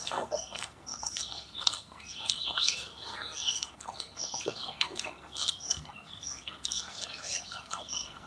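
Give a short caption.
Close-up chewing and lip-smacking of people eating rice and curry with their fingers.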